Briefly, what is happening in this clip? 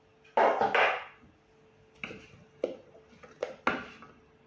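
Plastic Thermomix spatula knocking and scraping inside the stainless steel mixing bowl as batter is stirred by hand.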